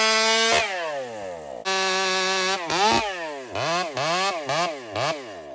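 Two-stroke chainsaw fitted with a bolt-on header-pipe spark arrester muffler, on its first run, free-revving without cutting. It is held at full throttle, drops off just under half a second in, comes back to full throttle for about a second, then is blipped up and down about half a dozen times.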